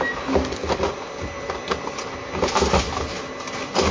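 Scattered light clicks and soft knocks of a plastic filament spool and plastic container being handled while the filament end is fed into a guide tube.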